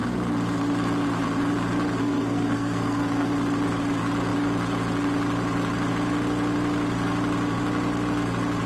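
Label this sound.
car exhaust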